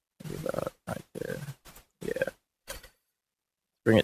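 A man's voice making short wordless vocal sounds close to the microphone, about five bursts over three seconds, with dead silence between them.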